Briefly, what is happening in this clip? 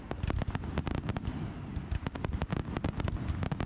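Aerial firework shells bursting in a rapid, continuous barrage of distant bangs and crackles, with many reports overlapping.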